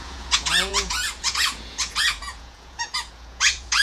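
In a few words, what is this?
squeak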